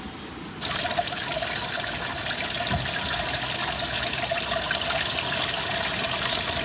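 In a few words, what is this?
drain water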